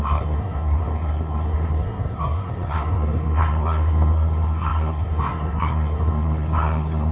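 A string of short animal calls, about ten of them, coming every half second to a second, over a steady low rumble.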